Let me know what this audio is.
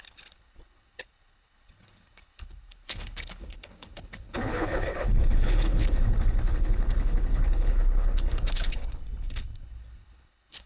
Sound effects > Vehicles
Car Engine Starting/Stopping
The sound of a car engine starting and stopping. Recorded with a 1st Generation DJI Mic and Processed with ocenAudio
car, engine, motor, starting, stopping, vehicle, vroom